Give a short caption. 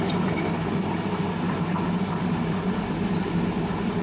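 Front-loading washing machine running with a steady hum and a faint fixed whine.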